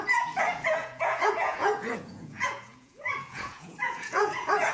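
Dogs making a rapid run of short, high, yelping calls as they greet each other, with a brief lull about three seconds in.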